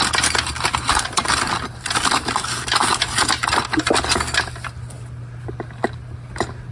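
A 5EAT transmission's clutch drum assembly being turned back and forth by hand and worked down into the aluminium case so its splines engage the clutch plates: a busy run of light metallic clicking and rattling for about five seconds, thinning to a few single sharp clicks near the end.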